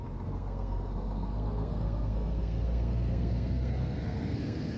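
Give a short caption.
Heavy lorry's diesel engine running.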